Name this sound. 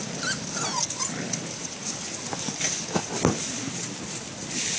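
puppy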